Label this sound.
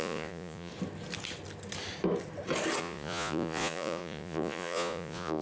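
hand plane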